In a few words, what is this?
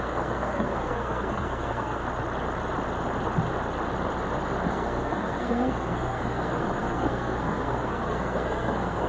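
applause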